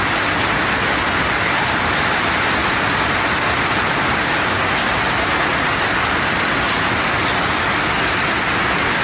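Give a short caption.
Steady rain falling on leaves and a wet road, a continuous hiss.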